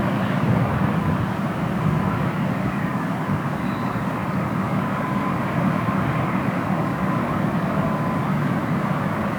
Soundscapes > Urban
Splott - Distant Ice Cream Van Traffic Industry Insects - Splott Beach Costal Path
fieldrecording, splott, wales